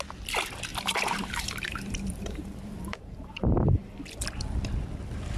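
A hand sloshing and splashing through shallow seawater over sand and seagrass, with trickling and dripping, and a loud low thump about three and a half seconds in.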